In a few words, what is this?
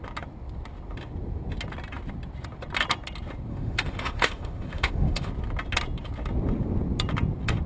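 wind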